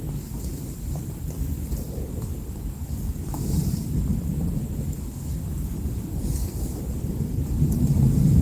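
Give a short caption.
Feet shifting and stepping in dry fallen leaves, faint crackling rustles over a low steady rumble.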